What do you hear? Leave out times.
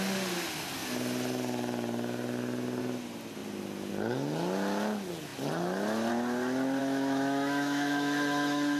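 Off-road car's engine revving up and down again and again as it pushes through deep mud and water.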